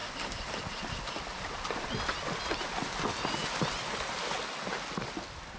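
Horses wading across a shallow, rocky creek: hooves splashing and knocking in the water, with many short splashes over the steady rush of the stream.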